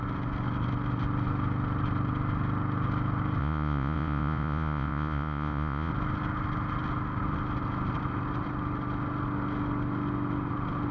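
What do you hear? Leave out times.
Cruiser motorcycle engine running steadily under way, heard from the rider's seat over road and wind noise.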